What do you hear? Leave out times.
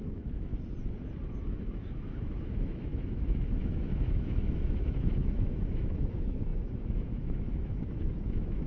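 Wind rushing over the microphone of a selfie-stick camera in paraglider flight.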